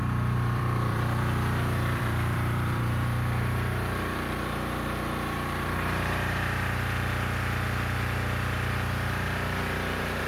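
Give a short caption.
Military 3 kW diesel generator running steadily and very loud at close range, under load while charging a battery bank, with a steady low drone and mechanical clatter.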